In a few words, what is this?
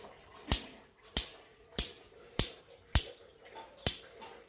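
clicks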